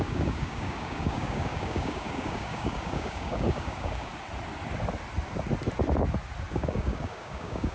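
Wind gusting over a phone microphone in irregular, rumbling buffets, with the rush of the sea along a cruise ship's hull underneath.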